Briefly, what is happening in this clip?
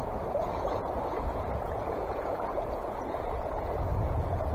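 Small, swift mountain creek running steadily over a rippled, shallow bed: a continuous rush of water.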